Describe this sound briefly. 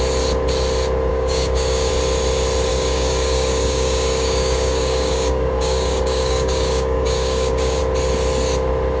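Compressed-air paint spray gun spraying black paint onto steel wheels: an airy hiss that cuts out and comes back again and again as the trigger is released and pulled, over a steady hum.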